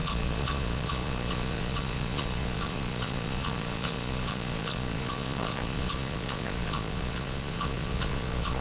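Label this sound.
clock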